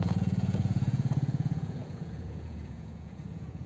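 Small motor vehicle engine running close by with a rapid low pulsing, loud at first and dying away about two seconds in.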